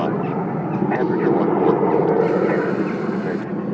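Jet engine noise from a Lockheed U-2's single turbofan flying low overhead on approach to land, a steady sound that eases slightly. A short high hiss joins it a little past the middle.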